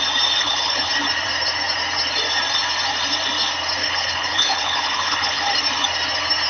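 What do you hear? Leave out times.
Sanding of the steel kunai blade (forged from a leaf spring) to a shine.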